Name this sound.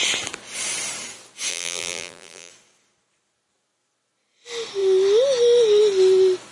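human voice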